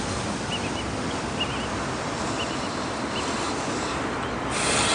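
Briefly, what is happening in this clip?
Outdoor ambience.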